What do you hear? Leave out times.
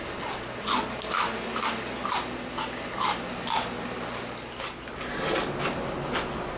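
Close-up eating: a person biting and chewing raw coleslaw and sweet pepper strips, with irregular crunches and mouth clicks.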